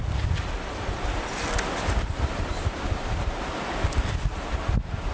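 Steady rushing noise with a low rumble, picked up on an open lecture microphone, with a faint tick about five seconds in.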